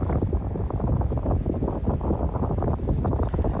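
Strong wind buffeting the microphone: a loud, irregular, gusting rumble.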